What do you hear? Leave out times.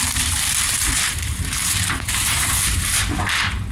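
Plastic window tint film crinkling and crackling as it is handled and pressed against car door glass, in irregular rustles.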